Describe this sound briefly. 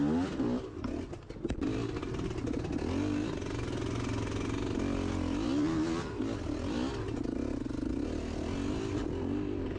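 Enduro dirt bike engine running at low speed, its revs rising and falling unevenly as the bike is worked over rocks and ruts.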